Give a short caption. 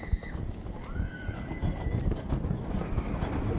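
Riders screaming on a suspended roller coaster.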